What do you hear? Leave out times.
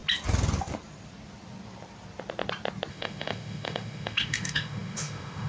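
Short high chirps from a Java sparrow.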